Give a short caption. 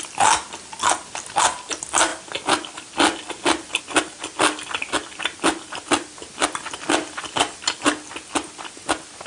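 Close-miked eating.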